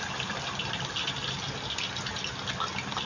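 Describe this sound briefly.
Chicken pieces frying in a pan of hot oil, sizzling steadily with many small irregular pops and crackles.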